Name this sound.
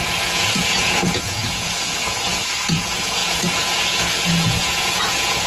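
frying food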